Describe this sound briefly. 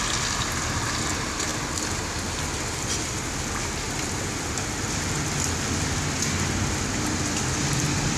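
A car driving past on a wet road.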